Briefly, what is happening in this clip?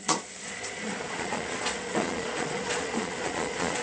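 Zanussi Lindo300 front-loading washing machine running in its rinse cycle.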